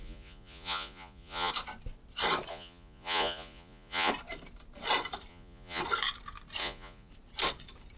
metal wires scraping
guitar strings scraping
metal, scrape, scraping, steel, ting, wires